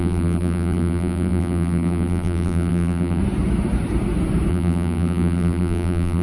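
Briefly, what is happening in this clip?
Steady low drone of a vessel's engine, with several humming tones held under a rumble.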